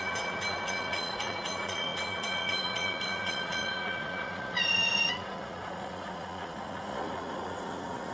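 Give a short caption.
O-scale model German railbus's DCC sound decoder playing a steady diesel engine hum through the model's small speaker.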